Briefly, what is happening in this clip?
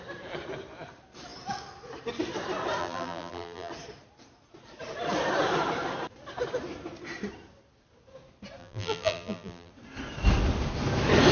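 Audience laughing in several swells.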